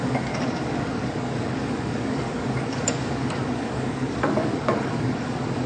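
Steady hum of running shop machinery, with a few light metallic clinks: one about three seconds in and two more near five seconds. The clinks come from metal parts and tools being handled at the turret lathe's chuck.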